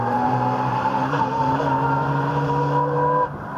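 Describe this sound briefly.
Rally-prepared Moskvich 412's four-cylinder engine revving hard, its pitch climbing and falling again and again as it shifts through the gears, in several passes cut together.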